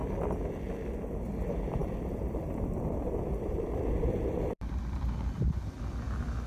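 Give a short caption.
Electric skateboard rolling over pavement: a steady rumble of the wheels on the ground, with wind on the microphone.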